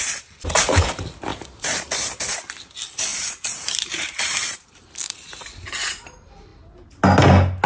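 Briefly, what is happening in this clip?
Aerosol spray paint can hissing in a run of short bursts, spraying the cast Tama counterweight black.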